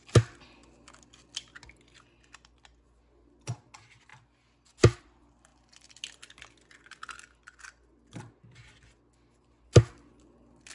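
Raw eggs being cracked one after another into a plastic bowl: three sharp knocks about five seconds apart, with smaller clicks and light crackling of shell in between.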